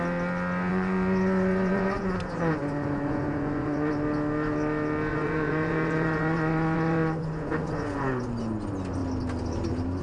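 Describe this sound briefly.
Putra 1800cc race car's four-cylinder engine heard from inside the cabin under hard acceleration.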